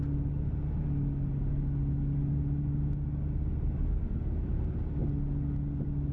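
Mitsubishi Delica L400 Space Gear 4x4's engine heard from inside the cabin, pulling away from a stop and accelerating with a steady hum. The note breaks off briefly twice, near the start and about four to five seconds in, as the gearbox changes up.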